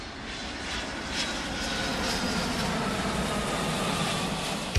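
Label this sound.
jet airliner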